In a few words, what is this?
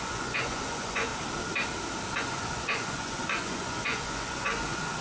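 ticking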